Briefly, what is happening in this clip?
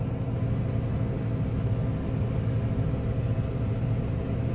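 Large diesel harvest machinery running steadily with a low hum.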